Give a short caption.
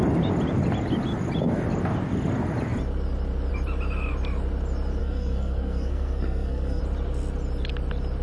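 Outdoor background noise that changes at several cuts.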